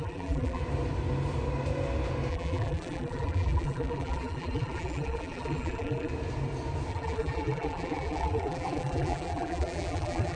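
Dubai Metro train running at speed on elevated track, heard from inside the front car: a steady low rumble of wheels on rail, with faint steady motor tones above it. A short tone sounds right at the end.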